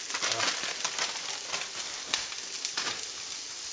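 Chopped garlic and sliced onions sizzling in hot olive oil in a frying pan, with a dense crackle of many small pops.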